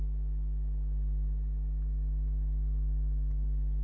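A steady low hum, even and unchanging, with no other sound standing out.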